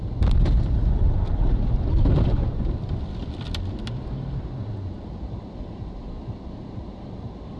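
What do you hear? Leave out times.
Dashcam car's road and engine noise inside the cabin.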